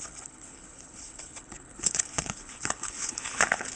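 Clear plastic card sleeves and a binder page crinkling and rustling as trading cards are handled, in short irregular crackles starting about two seconds in.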